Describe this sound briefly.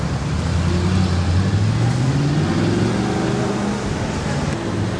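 Audi R8's 4.2-litre V8 through a custom exhaust, pulling away under throttle.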